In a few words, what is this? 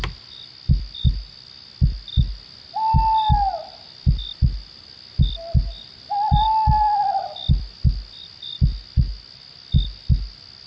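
heartbeat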